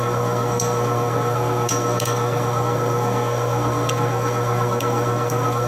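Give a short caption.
Furnace running with a steady hum, with scattered light ticks and clicks over it.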